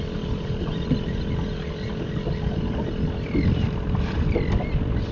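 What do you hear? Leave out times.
Wind on the microphone and water lapping against a small boat's hull, over a steady hum, with a few small knocks.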